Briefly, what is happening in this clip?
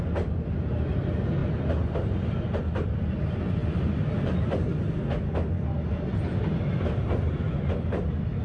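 Passenger train carriages rolling past at close range: a steady, loud rumble of the wheels on the rails, with repeated sharp clacks as the wheels cross the rail joints.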